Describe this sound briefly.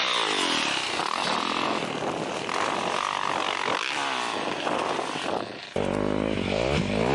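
Dirt bike engine revving, its pitch rising and falling as the bike rides a hill trail.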